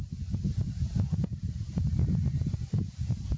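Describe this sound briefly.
Wind buffeting the microphone: a heavy, uneven low rumble.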